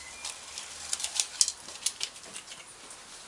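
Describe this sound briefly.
Aerosol spray-paint can spraying in one long continuous hiss.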